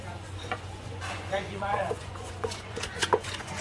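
Wooden pestle and metal spoon knocking in a clay mortar as som tam papaya salad is pounded and tossed: irregular sharp knocks, the loudest about three seconds in.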